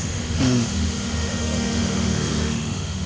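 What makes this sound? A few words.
engine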